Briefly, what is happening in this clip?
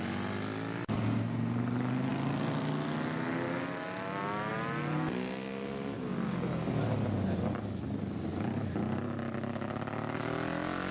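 Vintage racing motorcycles of over 350 cc from before 1970 racing past one after another. Their engines rev hard and repeatedly rise and fall in pitch through gear changes and as each bike passes.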